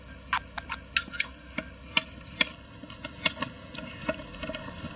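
Wooden pump drill being worked by hand, giving irregular sharp clicks and knocks as the crossbar is pushed down and rides back up the spindle.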